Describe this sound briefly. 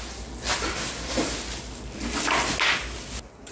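Clear plastic shrink-wrap being torn off new stretched canvases and crumpled.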